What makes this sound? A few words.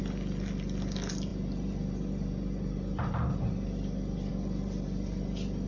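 pouring water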